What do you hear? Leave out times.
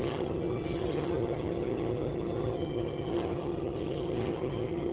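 Knife-sharpening belt grinder running with a steady hum.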